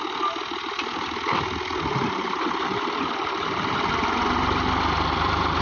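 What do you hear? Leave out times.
New Holland Ghazi 65 hp tractor's diesel engine running steadily while it drags a rear blade through loose soil.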